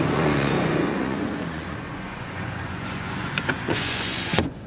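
2012 BMW 730d's 3.0-litre inline-six turbodiesel running, its pitch rising and falling once in a brief rev in the first second. Near the end a loud hiss lasts about half a second, and then the engine sound cuts off.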